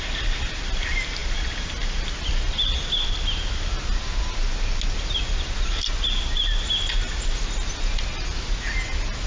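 Outdoor ambience of birds chirping steadily with high, repeated calls, over a low rumble and a few faint clicks.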